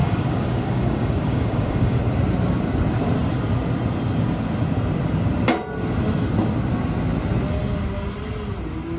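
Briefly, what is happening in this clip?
Cat MH3022 material handler's engine running under hydraulic load as the boom lifts and the selector grab rotates, a steady heavy rumble with a wavering whine.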